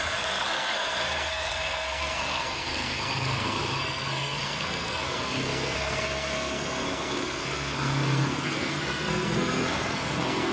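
An H0 Märklin Krokodil (Ce 6/8) model locomotive with a retrofitted ESU sound decoder running along the track. Its speaker plays a steady electric-locomotive running sound, mixed with the model's own motor and wheel noise, and low hums come and go from about three seconds in.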